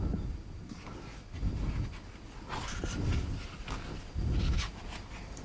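Handling noise from adjusting the head of a metal boom stand: a sharp click early on, then small knocks and short rustling bursts, the loudest about two and a half and four and a half seconds in.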